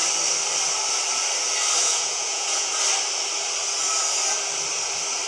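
Oxy-fuel cutting torch on a CNC gantry cutter burning through thick steel plate: a steady, even hiss of the cutting jet.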